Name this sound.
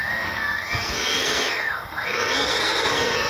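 RC jet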